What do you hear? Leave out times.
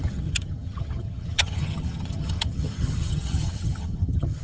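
Wind buffeting the microphone and water lapping against a fibreglass bass boat's hull, a steady low rumble with a few sharp clicks scattered through it.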